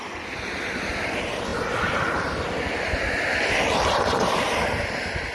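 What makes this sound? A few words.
car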